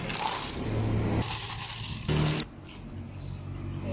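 Ice cubes scooped and rattling into plastic cups, with a motor hum that comes and goes in the background.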